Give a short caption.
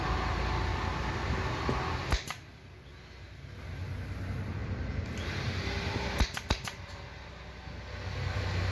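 Sharp clacks of a pneumatic staple gun firing staples through upholstery fabric into plywood.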